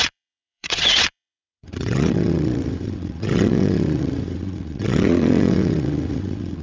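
Two short noisy bursts a second apart, then an engine revved three times, each rev rising quickly in pitch and falling away slowly, the last one fading out.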